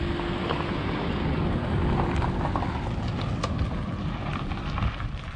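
Wind buffeting the microphone in uneven gusts, with a steady low hum that fades away midway and scattered light clicks in the second half.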